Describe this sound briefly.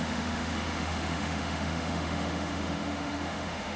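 Class 158 diesel multiple unit pulling away: a steady diesel engine drone with its running noise, gradually fading as the train draws off down the line.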